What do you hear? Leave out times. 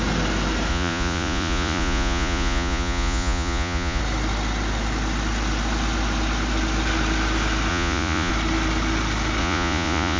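Diesel engines of heavy-haul trucks running at low revs as they pull a multi-axle trailer with an oversized load: a steady engine drone.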